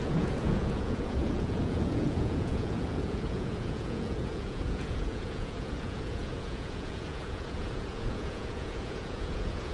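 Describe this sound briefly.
Steady heavy rain with rumbling thunder.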